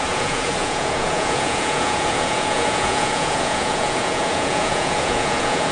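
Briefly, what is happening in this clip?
Jet aircraft engine noise: a steady, loud rush with a constant high whine.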